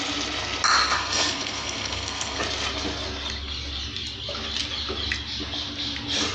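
A spoon stirring coconut-milk mushroom curry in a pan, scraping and tapping against the pan over the steady hiss of the curry simmering. A sharp knock of the spoon on the pan about half a second in is the loudest sound.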